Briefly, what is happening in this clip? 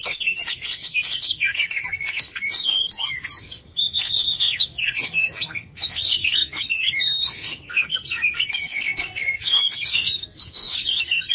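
Oriental magpie-robin singing without pause: a loud, fast, jumbled stream of varied chirps, whistles and harsh chattering notes. This is the 'gacor', 'konslet' style, with the bird running through its full repertoire of learned phrases.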